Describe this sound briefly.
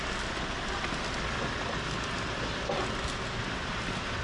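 Steady low rumble of city street noise.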